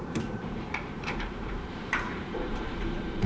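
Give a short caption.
A cat gives short, high chirping calls.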